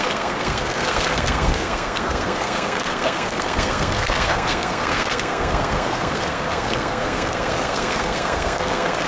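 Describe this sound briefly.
Water lapping and splashing against shoreline rocks, with scattered small splashes over a faint steady hum.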